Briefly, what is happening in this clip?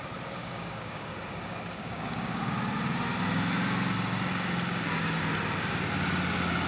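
Motorcycle with a sidecar attached.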